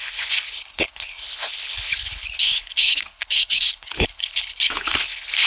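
Dry grass stalks rustling and brushing against the microphone as it is pushed through the grass, loudest near the end. Before that, scattered handling clicks and three short high chirps about halfway through.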